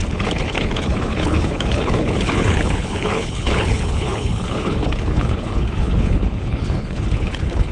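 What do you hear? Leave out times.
Mountain bike descending a dirt trail at speed: heavy wind rumble on the microphone over tyre noise, with frequent sharp rattles and knocks from the bike jolting over the ground.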